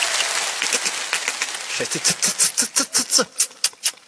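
Mouth noises made close into a studio microphone: a rush of breathy noise at first, then a quick run of clicks and short smacking sounds that thin out near the end.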